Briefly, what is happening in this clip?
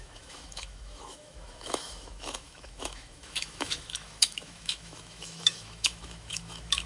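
Close-miked chewing of spicy boiled chicken feet: wet crunching of the skin and cartilage with sharp clicks and mouth smacks.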